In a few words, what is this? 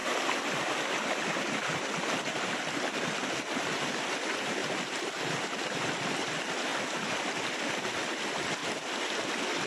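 river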